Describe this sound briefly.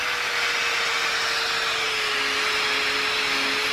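Angle grinder with a heavy wire brush wheel running against a rusty steel barbecue plate, stripping the rust: a steady motor whine over a harsh scratching hiss.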